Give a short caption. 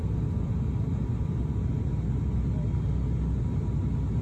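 Steady, loud drone of a high-wing turboprop airliner's engines and propellers heard inside the cabin, deep and unchanging, with a faint steady whine on top.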